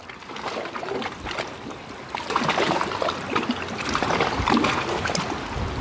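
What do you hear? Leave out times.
Ocean surf: waves breaking and foaming on a beach, a rushing wash full of irregular splashes, fading in from silence and growing louder.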